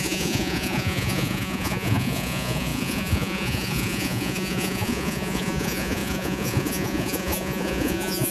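Motorcycle engine running steadily at low speed on a rough dirt track, a continuous low drone with road and wind noise over it.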